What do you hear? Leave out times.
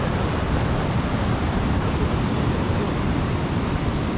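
Wind rumbling steadily on an action camera's microphone, heaviest in the low end.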